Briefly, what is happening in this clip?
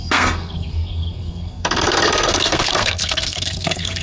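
Small electric motor of a miniature homemade concrete mixer running with a steady low hum as its drum turns.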